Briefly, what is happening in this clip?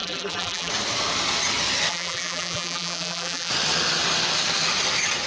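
Model train running along the layout track: a steady whir from the locomotive's small electric motor and its wheels on the rails.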